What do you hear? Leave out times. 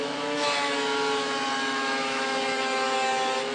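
Benchtop thickness planer with freshly hand-sharpened knives: the motor starts and winds up to a steady whine.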